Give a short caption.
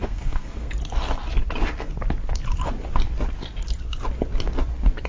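Close-miked chewing of chocolate cookies soaked in chocolate milk: a dense run of crunchy, crackly mouth clicks, steady throughout.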